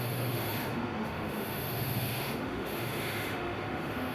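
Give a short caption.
Belt-driven wood lathe spinning a timber blank while a hand-held chisel cuts into it, a continuous rough scraping of steel on wood.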